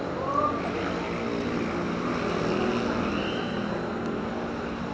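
An engine running steadily close by, a low, even hum with street noise around it.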